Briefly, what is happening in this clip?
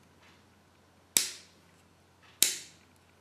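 Small plastic Kinder Surprise toy launcher with its spring-loaded flap snapping shut sharply as it is cocked and released.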